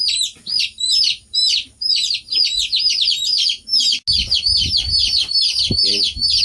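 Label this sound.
chick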